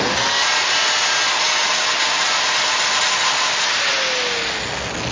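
Angle grinder running against steel plate, a steady high whine and hiss as it cleans up the arc-gouged groove to bare metal for welding. About four seconds in, its tone sags and drops lower.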